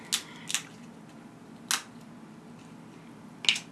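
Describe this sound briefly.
Cooked snow crab leg shell cracking as it is snapped and pulled apart by hand.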